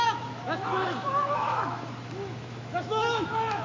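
Distant men's voices shouting short calls, several in a row with pauses, as Marines call out during their post-assault reorganisation and head count; a steady low hum runs underneath.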